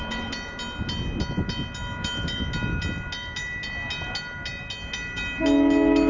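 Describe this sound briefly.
Level-crossing bell ringing in rapid, even strokes as Canadian Pacific diesel locomotive 4069 approaches.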